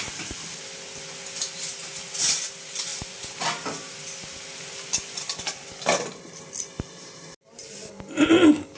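Metal spoon scraping and clinking against a metal pan while stirring cauliflower keema, with scattered knocks and one louder clatter near the end.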